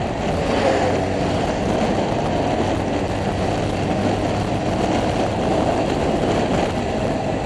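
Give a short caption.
A motor scooter running at road speed, heard on board: a steady rush of wind and road noise with the engine running evenly underneath.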